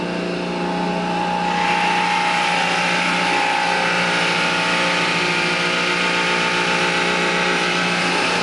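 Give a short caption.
Drill press running a spade bit through melamine-laminated particleboard.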